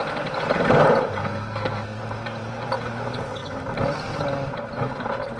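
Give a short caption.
In-cabin sound of an autocross car racing on dirt: the engine revs rise and fall through the gears, under a constant rattle and banging of the body and roll cage over the rough track.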